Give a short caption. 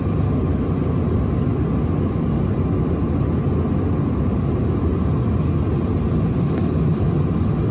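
Steady cabin roar inside a Bombardier CRJ-900 jet in flight: airflow over the fuselage and the rear-mounted turbofan engines, heavy in the low end, with a faint steady whine held throughout.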